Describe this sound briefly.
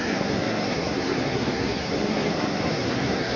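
Mountain river rushing, a steady, unbroken water noise.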